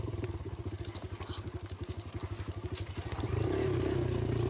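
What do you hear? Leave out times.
Kawasaki dirt bike engine running under way, its exhaust open with no baffle in the silencer.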